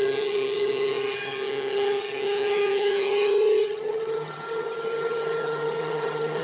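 DeWalt benchtop thickness planer running, its cutterhead planing an oak board with a steady high whine and a hiss of cutting. About three and a half seconds in, the board clears the cutterhead, the cutting hiss drops away and the motor's whine steps slightly higher as it runs unloaded.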